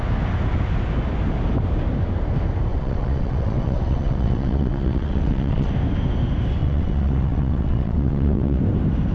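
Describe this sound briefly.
Steady road and traffic noise heard from a vehicle driving through city traffic: a continuous low rumble of tyres and engines, with a few brief high tones coming and going over it.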